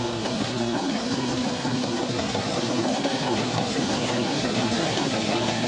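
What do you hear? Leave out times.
Combine harvester running steadily while cutting and threshing oats: a steady engine hum under a broad mechanical rush.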